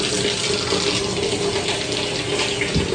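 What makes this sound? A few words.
water tap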